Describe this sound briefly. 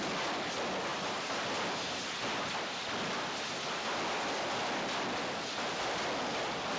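Many handheld gunpowder canes (canyes) burning at once in a cordà, a loud, continuous hissing rush of spraying sparks with scattered crackles and pops.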